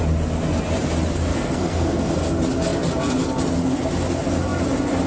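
Vintage New York City subway car rolling along, heard from inside the car: a steady low rumble with a held motor hum, and a run of wheel clicks over the rails about two and a half seconds in.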